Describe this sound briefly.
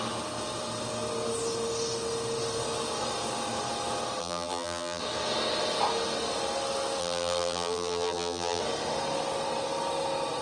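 Sound-art drone.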